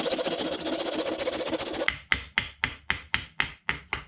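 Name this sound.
hand saw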